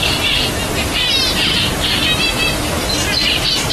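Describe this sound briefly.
A group of zebra finches calling.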